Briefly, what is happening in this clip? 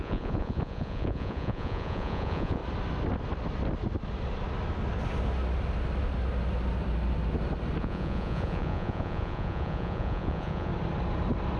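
Hino semi-truck tractor on the move, its diesel engine running steadily with tyre and road noise, and wind buffeting the microphone mounted above the cab.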